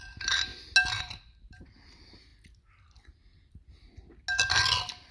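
Metal spoon clinking against a soup bowl as it scoops: two ringing clinks close together about half a second in, and a longer clink-and-scrape near the end.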